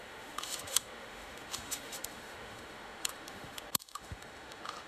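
Small hollow snowman ornament, already broken open, being squeezed in a hand: scattered faint crackles and clicks, with a sharper click about a second in and another near four seconds.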